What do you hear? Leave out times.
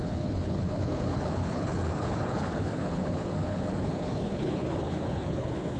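Automatic car wash blow dryers running.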